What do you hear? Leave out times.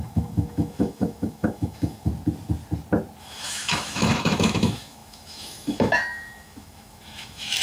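Clay bust being tapped firm.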